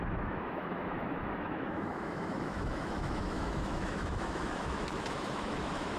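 Steady rushing of a small creek's riffle, mixed with wind noise on the microphone. Two short faint clicks come about four and a half seconds in.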